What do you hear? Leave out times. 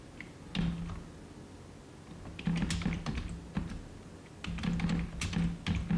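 Typing on a computer keyboard.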